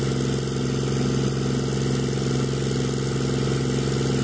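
Fiat 480 tractor's diesel engine running steadily under load, driving a water pump that has not yet drawn water.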